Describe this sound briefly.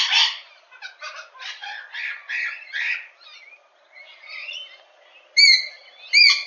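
Rose-ringed parakeets giving harsh, shrill screeching calls in repeated bursts.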